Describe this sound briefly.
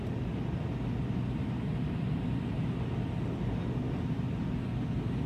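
Cabin noise of a McDonnell Douglas MD-83 climbing out after takeoff: its rear-mounted Pratt & Whitney JT8D-219 turbofans drone steadily with a strong low hum and a fainter high whine, over the rush of air along the fuselage.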